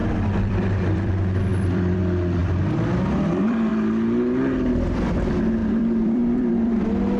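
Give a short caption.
Sports car engine accelerating hard through the gears.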